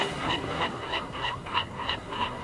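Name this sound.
gulls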